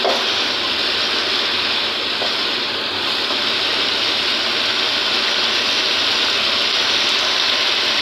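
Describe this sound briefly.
Chicken and shredded vegetables frying in oil in a nonstick wok, a steady sizzle as they are stirred with a silicone spatula.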